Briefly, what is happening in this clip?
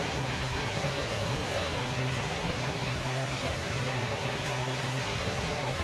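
Paint spray booth ventilation running steadily: a constant rush of moving air with a low, even hum.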